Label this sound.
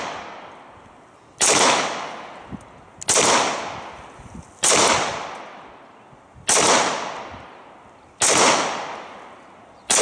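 pistol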